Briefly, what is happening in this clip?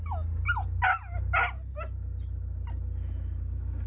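Dog whining and yipping eagerly.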